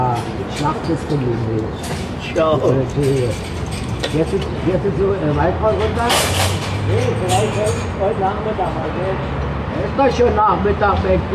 Wollankstraße, Berlin, Deutschland - Wollankstraße, Berlin - cosy talk about ancient times in front of a supermarket bread shop
Wollankstraße, Berlin - cosy talk about ancient times in front of a supermarket bread shop. Three elderly residents talk about the games they used to play outside on the streets when they were children. They conclude that increased road traffic may be one of the reasons why hopscotch, whip tops and kites are mostly outdated among children nowadays.
[I used the Hi-MD-recorder Sony MZ-NH900 with external microphone Beyerdynamic MCE 82]
Wollankstraße, Berlin - Gespräch über vergangene Zeiten, vor dem Bäcker des Supermarkts. Drei ältere Einwohner erinnern sich an die Spiele, die sie als Kinder draußen auf den Straßen spielten. Die heutigen Kinder tun ihnen leid: Sicher liege es auch am gestiegenen Verkehrsaufkommen, dass Hopse, Trieseln und Drachensteigen nun weitgehend der Vergangenheit angehören.
[Aufgenommen mit Hi-MD-recorder Sony MZ-NH900 und externem Mikrophon Beyerdynamic MCE 82]
Berlin, Germany, 13 October 2012